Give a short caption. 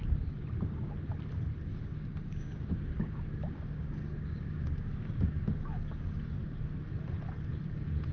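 Water lapping and splashing against the hull of a moving kayak, with scattered small splashes over a steady low hum.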